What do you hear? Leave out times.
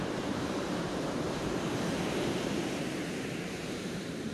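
Ocean surf breaking and washing up a sandy beach.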